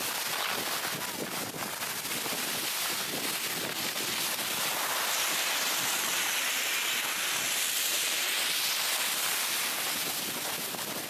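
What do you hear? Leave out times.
Skis scraping over icy groomed snow on a fast descent: a dense hiss with crackly surges that rise and fall with the turns, mixed with wind rushing over the microphone.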